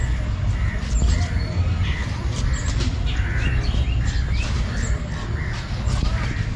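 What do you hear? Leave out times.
Birds calling.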